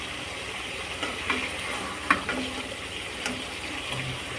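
Duck curry with potatoes sizzling in oil in a pan while a spatula stirs it, with a few sharp scrapes and taps of the spatula against the pan.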